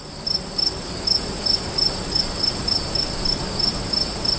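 Crickets chirping faintly, about three chirps a second, over a steady high trill and a faint low rumble.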